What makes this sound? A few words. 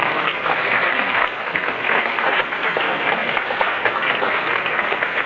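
applause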